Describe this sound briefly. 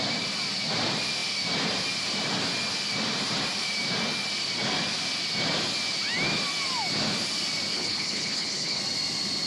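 Jet truck's turbine engine running with a loud, steady high whine.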